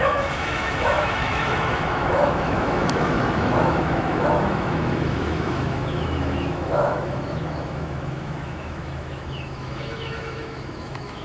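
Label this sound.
dog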